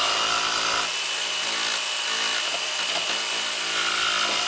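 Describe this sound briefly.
Electric skateboard drive motor running on a battery, spinning its lifted wheels with a high electric whine.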